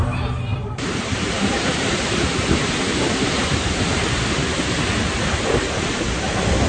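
Steady rushing of water from an artificial waterfall pouring down a themed rock face, cutting in abruptly about a second in.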